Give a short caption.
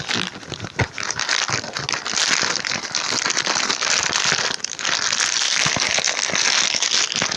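Plastic bubble-wrap packaging crinkling and crackling as it is handled and pulled open by hand.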